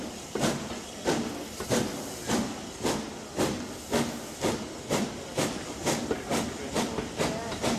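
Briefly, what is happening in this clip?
Exhaust beats of the three-cylinder Bulleid light pacific 34046 Braunton, a steam locomotive pulling its train away, the chuffs quickening steadily from slow, separate beats to a faster rhythm as it gathers speed.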